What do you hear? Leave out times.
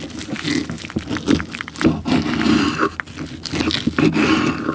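Knife sawing through a roast German pork hock (Schweinshaxe), its crisp skin crackling and crunching in a rapid, uneven run of sharp snaps, a few louder than the rest.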